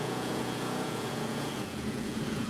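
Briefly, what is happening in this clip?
Yamaha XJ650's air-cooled inline-four engine running and smoking heavily as it burns off automatic transmission fluid that was put into its cylinders.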